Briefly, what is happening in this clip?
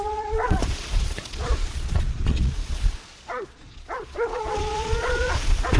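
Hunting dogs baying at a wild boar.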